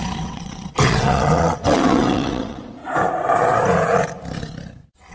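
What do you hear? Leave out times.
Animal calls.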